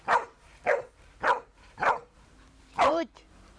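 Neapolitan Mastiff barking five times, a bark roughly every half second, the last bark a little longer.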